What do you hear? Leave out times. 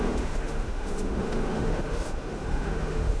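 Ford Mustang GT's naturally aspirated 5.0-litre Coyote V8 accelerating through the gears of its 6-speed manual, on the standard exhaust without active valves.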